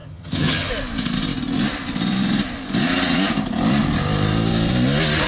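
Dirt bike engine revving up and down with the throttle as the bike rides closer, the revs climbing and loudest near the end.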